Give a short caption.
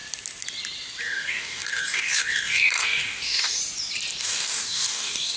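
Small birds chirping and singing in clusters of short rising and falling notes. Through it come scattered sharp clicks and taps as chicken eggs are cracked open by hand.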